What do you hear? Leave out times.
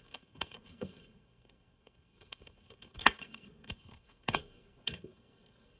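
Donruss Optic basketball cards being shuffled and handled: quick soft clicks and rustles of card sliding over card.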